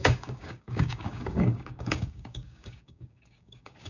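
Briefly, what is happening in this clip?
Paper dollar bills and a clear plastic binder envelope being handled on a desk: rustling and crinkling, with several sharp clicks and taps.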